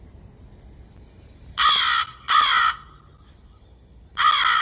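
Recorded American crow cawing, played back: a pair of caws about two seconds in, then, after a pause, three more in quick succession.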